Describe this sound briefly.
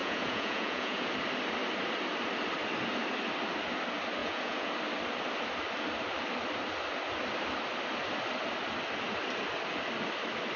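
Heavy rain pouring steadily onto rooftops and foliage: a constant, even hiss of rainfall.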